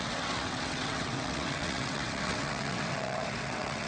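Large whole-tree wood chipper running steadily under load, a deep engine drone under a dense rushing, grinding noise as blue spruce trees are chipped.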